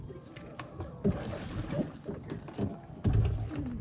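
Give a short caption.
Irregular knocks and thumps against the fishing boat and water splashing as a big blue catfish is brought in over the side, with a few short low voice sounds.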